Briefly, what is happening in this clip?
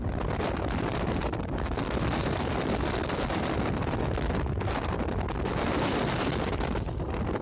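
Loud wind rushing over the microphone of a camera carried by a skier going downhill at speed, buffeting unevenly.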